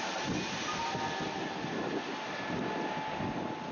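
Kintetsu electric commuter train running away down the line after departing, its running noise with a faint steady whine, the higher sounds of it fading as it recedes.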